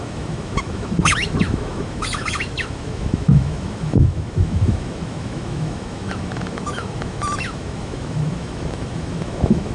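Australian shepherd puppy giving short, high-pitched whines and squeaks in several brief bouts, with two dull thumps about midway.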